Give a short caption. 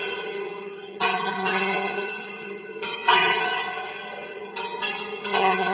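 Four swinging church bells rung 'a distesa'.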